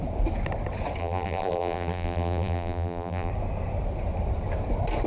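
A few knocks and short clatters of fishing gear being handled in a boat, the loudest near the end, over a steady low rumble.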